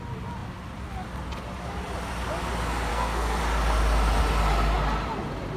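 A motor vehicle drives past close by. Its engine and tyre rumble swells to a peak about four to five seconds in, then falls away quickly.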